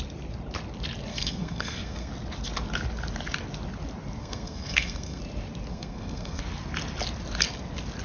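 Whole roasted bucket chicken torn apart by hand: faint crackling of crisp skin and tearing of meat, with two sharper cracks about four and a half and seven and a half seconds in.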